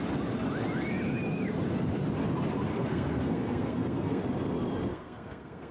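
Small roller coaster train running on its steel track, a loud steady rumble and rattle of the wheels. A brief high squeal rises and falls about one to one and a half seconds in, and the rumble drops away suddenly about five seconds in.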